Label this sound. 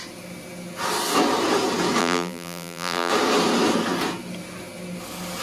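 wood lathe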